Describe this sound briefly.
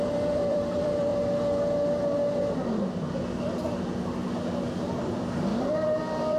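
An engine running steadily with a humming tone that steps up and down in pitch a few times, with voices in the background.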